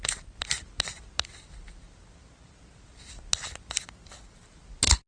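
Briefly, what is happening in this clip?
A series of short, sharp clicks or snips with near silence between them.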